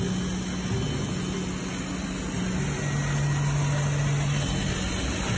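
Laser cutting machine running while it cuts plastic sheet: a steady machine hum over a constant hiss, its low tone switching between two pitches every second or two.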